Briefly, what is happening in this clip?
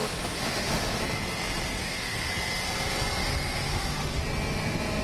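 Motorcycle under way: the engine runs under a steady rush of wind and road noise.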